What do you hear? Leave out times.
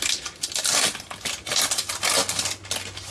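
Foil wrapper of a baseball card pack crinkling and tearing as gloved hands rip it open.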